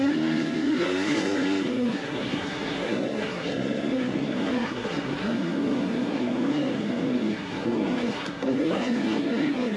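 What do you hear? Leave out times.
Dirt bike engine heard from on board the bike, revving up and down over and over as the throttle opens and closes, with short drops in loudness between pulls.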